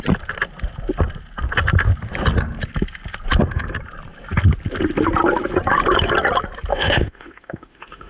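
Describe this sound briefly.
Underwater sound through an action camera: scattered clicks and knocks with water swishing.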